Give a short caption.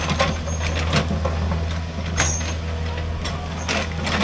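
Hydraulic excavator engine running steadily while it works, with the bucket scraping and rocks clattering and knocking irregularly throughout.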